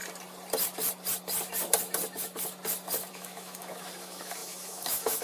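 Lint roller rolled back and forth over clothes on an ironing board: quick rasping strokes about three a second, a pause of a second or so, then a few more strokes near the end.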